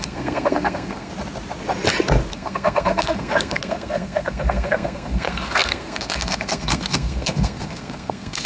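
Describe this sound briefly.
Ballpoint pen drawing over tracing paper, going round a letter outline: faint, irregular scratching strokes.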